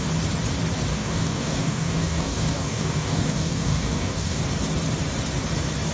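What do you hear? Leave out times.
Steady rushing din of granular fertilizer pouring from a shiploader spout into a ship's cargo hold, over a constant low machinery hum, with a few short knocks.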